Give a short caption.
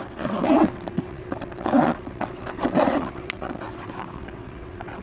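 Zipper of a black fabric rear track bag on a snowmobile tunnel being pulled in about five short strokes, with clicks of the zipper pull and bag handling in between.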